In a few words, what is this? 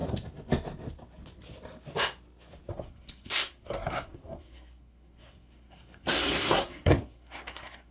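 cordless drill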